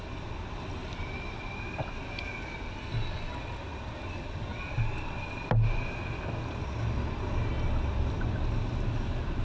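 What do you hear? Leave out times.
Kayak on the water with a steady low rumble from the kayak-mounted camera.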